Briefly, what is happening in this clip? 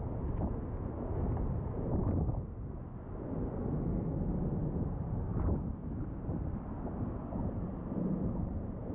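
Hurricane-force wind in a hurricane's eyewall, a loud, deep, continuous rush that surges and eases in gusts and buffets the microphone.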